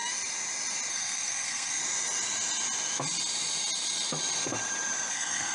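Oxygen hissing steadily from a disposable oxygen bottle into a fermenter, flushing the headspace above the wort, with a thin steady whistle in the hiss. A few light clicks around three and four and a half seconds in.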